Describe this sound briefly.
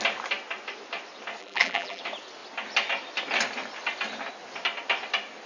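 Portable cement mixer being wheeled over rough grass: its metal drum and stand rattle and clank in a dense, irregular run of knocks.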